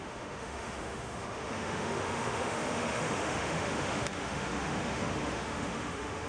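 1973 Cadillac Fleetwood Brougham with its 472 V8 driving slowly past across pavement: an even rush of engine and tyre noise that fades in at the start and is loudest in the middle.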